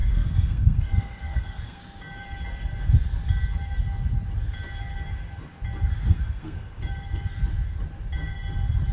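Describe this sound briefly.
A train rolling along the track with a bell ringing steadily in evenly spaced strikes throughout.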